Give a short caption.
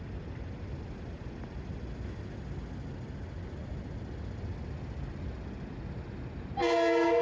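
Metro-North commuter train horn sounding one short blast, over the low rumble of trains.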